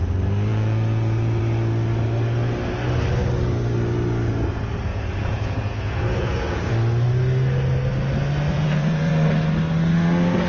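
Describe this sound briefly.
Snowmobile engine running steadily while riding.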